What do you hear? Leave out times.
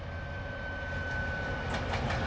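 A TEP70 diesel locomotive hauling a passenger train approaches.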